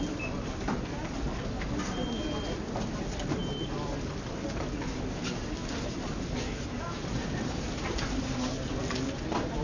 Berlin, Friedrichstr., bookstore - christmas bookstore 2010
Berlin, Germany